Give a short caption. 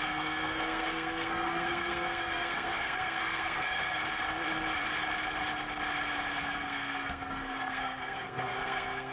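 Motorcycle engine running while riding along, its note rising and falling slowly with the throttle, heard from a camera mounted on the bike over a steady rush of wind and road noise.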